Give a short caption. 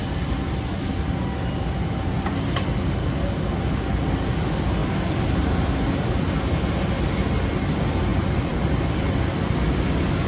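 Amada Marvel VT5063SW CNC vertical band saw running with its automatic feed moving bar stock along the roller conveyor.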